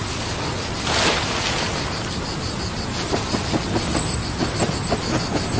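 Insects trilling in a fast, even pulse from about one and a half seconds in. A brief rush of rustling comes about half a second in, and a few soft snaps follow in the middle.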